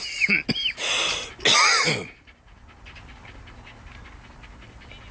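A run of loud, hacking coughs very close to the microphone, several bursts in quick succession over about three seconds.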